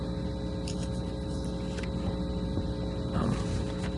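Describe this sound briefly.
Steady electrical mains hum and room tone from the meeting's microphone feed.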